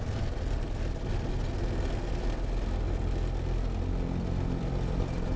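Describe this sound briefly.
Hi-Max ultralight's engine running at idle with the throttle closed during the landing rollout, heard from inside the cockpit as a steady low hum under a wash of noise.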